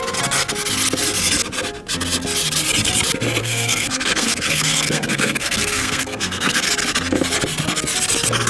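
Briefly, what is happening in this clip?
Ohuhu marker tip rubbing back and forth across coloring-book paper in quick, repeated scratchy strokes as it fills in a large area.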